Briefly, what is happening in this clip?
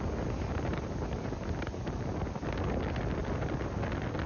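Wind buffeting the microphone over the steady noise of a ferry under way: engine drone and rushing water.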